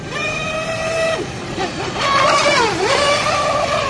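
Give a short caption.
Radio-controlled Mono 1 X-15 mono hull boat with a Tenshock brushless motor on a 3S LiPo, running at speed: a high electric whine that rises and falls with the throttle.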